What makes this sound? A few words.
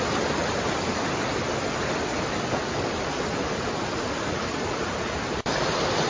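stream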